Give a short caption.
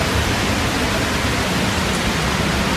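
Steady rain from Tropical Storm Irma falling on a shingle roof, lawn and trees, heard from under a porch roof.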